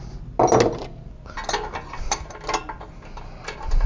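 Metal clanks and light clinks from a steel muffler support bracket and its bolts being fitted by hand under a canister muffler, with one louder clank about a second in and scattered small clicks after it.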